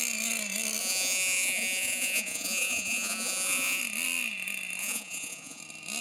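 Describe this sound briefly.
Small two-stroke nitro glow engine of a Traxxas T-Maxx Classic RC monster truck, revving up and down over and over as the truck is driven, with a high steady whine over the engine note.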